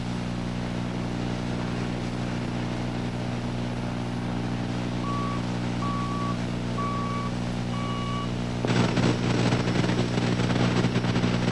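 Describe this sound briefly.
Diesel engine of a wheel loader running steadily.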